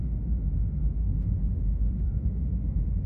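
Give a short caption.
Jet airliner cabin noise during descent: a steady, loud low rumble of engines and airflow heard from a window seat over the wing, with a faint steady high whine.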